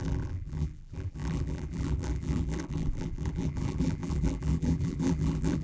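Bastard file rasping back and forth across the steel edge of a Swiss Army knife tool. The strokes are short and rapid, faster and more even from about a second in. The file is cutting a square spark-striking edge for a ferrocerium rod.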